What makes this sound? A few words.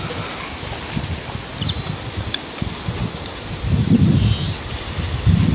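wind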